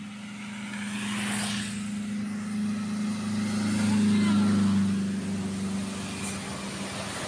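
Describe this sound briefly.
Road traffic of motor scooters and cars driving past with engines running.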